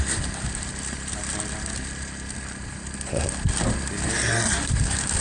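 Steady low rumble of wind on the microphone, with a couple of soft knocks about three and a half seconds in and a voice starting near the end.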